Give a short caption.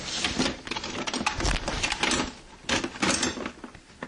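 Hand tools clattering and knocking as they are rummaged through: a run of irregular metallic clicks and knocks.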